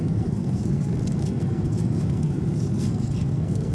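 Steady low rumble of a Boeing 787-10 airliner's cabin in cruise flight: engine and airflow noise heard from inside the cabin.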